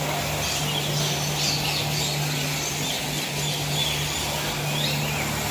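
Fountain jets splashing steadily into a pool, with a steady low hum underneath and birds chirping now and then.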